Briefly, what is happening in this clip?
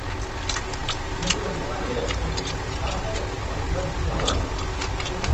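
Eating by hand from a stainless steel plate: fingers mixing and gathering rice against the metal, with irregular small clicks and ticks over a steady low hum.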